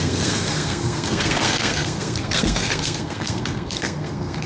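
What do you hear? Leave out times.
Packaging being torn and crinkled open by hand.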